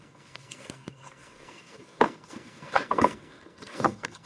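Saw chain clattering as it is handled and laid along a plastic chain-length scale on a workbench, with a few sharp clacks of metal links, the loudest about two seconds in and more around three and four seconds in.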